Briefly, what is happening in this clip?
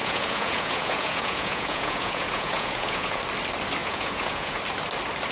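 Hailstones falling hard on the street and parked cars.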